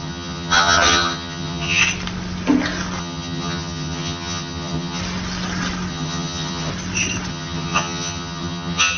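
Onion-free cashew-curry masala gravy sizzling and bubbling in oil in a nonstick frying pan as the metal lid comes off with a clatter about half a second in, then a spatula stirs and scrapes through it. A steady low hum runs underneath.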